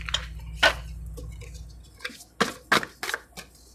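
Tarot cards handled and set down on a marble tabletop: a scatter of sharp, irregular taps and clicks, with the loudest near a second in and near three seconds in.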